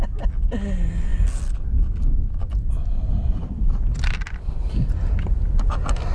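Light metallic clinking and rattling of hand tools and battery cable clamps being handled, as the cables are swapped over on the battery. A steady low rumble runs underneath.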